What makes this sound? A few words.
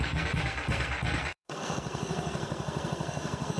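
motorcycle engine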